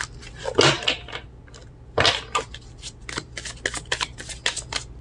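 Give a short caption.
A deck of tarot cards being shuffled by hand: a stream of quick card clicks and flicks with a few longer riffling runs.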